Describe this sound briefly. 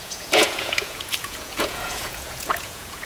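Hands digging in wet mud and shallow water: sporadic wet squelches and sloshes, with now and then a sharp click, likely shells landing in a metal basin.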